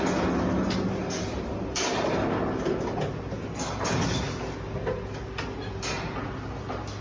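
Metal wire-mesh cage panels rattling and clanking as a capuchin monkey climbs and hangs on them. There are several loud clattering hits, each with a ringing rattle that dies away; the loudest comes about two seconds in.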